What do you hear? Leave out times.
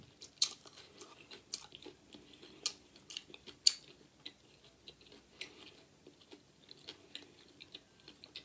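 A person chewing a mouthful of pulled pork burger, with irregular soft wet clicks and smacks.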